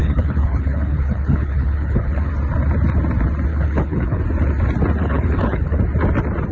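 Wind buffeting a phone's microphone: a loud, steady low rumble with a hissy noise above it.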